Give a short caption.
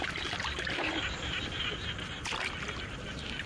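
Hands digging in wet mud and shallow water.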